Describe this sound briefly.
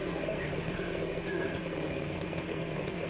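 Backhoe engine running steadily at working revs.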